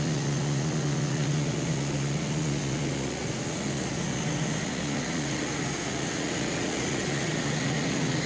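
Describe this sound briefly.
Jaggery plant machinery running: a steady mechanical hum whose low drone shifts in pitch a few times, over a constant hiss.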